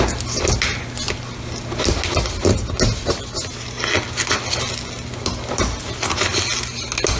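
A bent metal blade scraping cured epoxy off the glued seam of a ceramic piece: irregular short scrapes and clicks of metal on glazed ceramic, over a steady low hum.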